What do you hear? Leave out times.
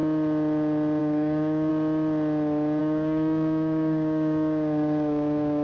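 Motor and propeller of a fixed-wing RC glider drone running steadily, heard from the onboard camera: a loud, continuous buzzing hum whose pitch wavers slightly and drifts a little lower.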